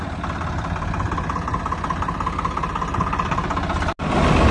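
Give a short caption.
Swaraj 855 FE tractor's three-cylinder diesel engine running steadily while it works with a tipping trailer.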